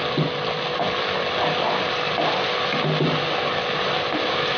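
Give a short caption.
Sliced onions, mint leaves and green chillies sizzling steadily in hot oil and ghee in an aluminium pot, with a spatula scraping through them and knocking against the pot now and then as they are stirred.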